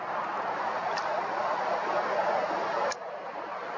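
Road vehicle going by, its tyre and engine noise swelling and then cutting off suddenly about three seconds in.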